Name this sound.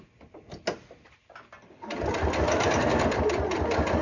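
sewing machine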